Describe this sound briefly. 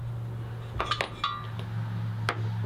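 Irregular metal clinks and taps of a wrench and steel parts on a belt grinder's tensioning arm held in a bench vise, some with a short ringing note.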